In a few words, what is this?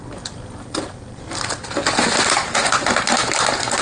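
snack bag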